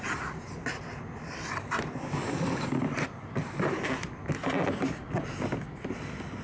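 A Skechers Go Walk 5 shoe and its cardboard shoebox being handled: irregular rustling and scraping, loudest a little past the middle.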